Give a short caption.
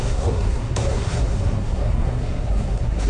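A metal spatula scraping and stirring thick bottle-gourd halwa in a steel kadai.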